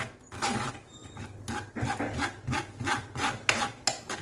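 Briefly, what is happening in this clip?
A metal spoon scraping and pressing thick puree through a stainless-steel wire-mesh strainer.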